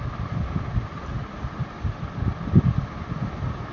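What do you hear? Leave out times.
Air buffeting the microphone: an irregular low rumble of gusts over a faint steady hiss.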